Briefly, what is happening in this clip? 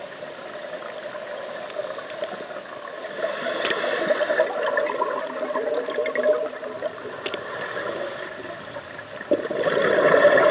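Scuba diver breathing through a regulator underwater.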